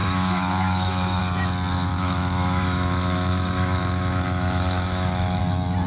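Motorcycle engine running at a steady idle close by, one even note held without revving.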